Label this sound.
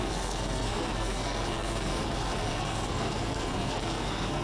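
aircraft engine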